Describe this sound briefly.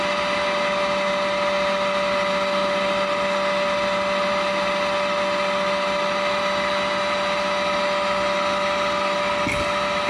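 Small electric motor running with a steady hum and whine, from the shop's heating and powder-coating gear.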